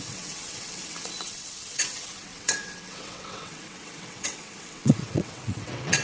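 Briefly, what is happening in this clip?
Chopped capsicum and carrots sizzling in oil in a stainless steel pan while being stirred with a metal spatula. The spatula scrapes and clicks against the pan now and then.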